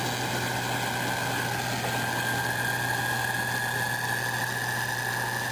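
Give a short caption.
Combine harvester running at working speed while cutting soybeans.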